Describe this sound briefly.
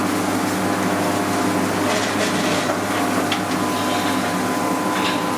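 Steady hum of commercial kitchen machinery.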